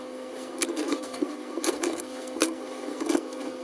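Utility knife trimming the edge of carpet, a string of irregular short scratchy cuts and clicks, over a steady hum.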